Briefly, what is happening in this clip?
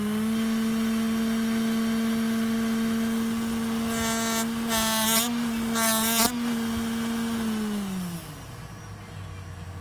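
Small brushed DC can motor, run from a transistor-and-MOSFET speed controller, spins up quickly to a steady whine.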